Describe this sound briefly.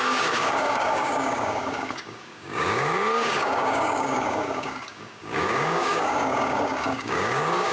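BMW 435i's N55 turbocharged straight-six revved over and over while standing still, through an Akrapovic Evolution stainless exhaust and HJS downpipe.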